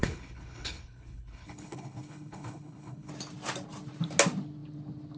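Scattered light clicks and knocks of handling, with one sharper knock about four seconds in, over a faint steady hum.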